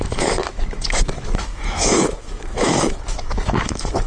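A person slurping noodles close to the microphone. There are three loud slurps, about half a second, two seconds and three seconds in, with wet mouth clicks and chewing between them.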